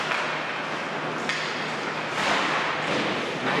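Ice hockey play on the rink: skates scraping across the ice with sticks and puck knocking, and a sharp thud near the end as a player is hit into the boards.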